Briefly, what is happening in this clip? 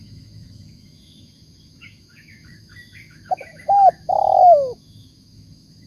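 Spotted dove cooing.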